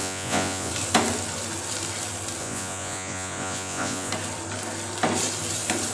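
Diced vegetables sizzling as they are sautéed in a non-stick frying pan and stirred with a silicone spatula, with a few short scrapes and taps of the spatula against the pan.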